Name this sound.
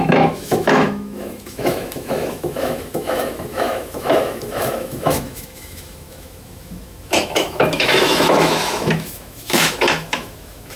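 drill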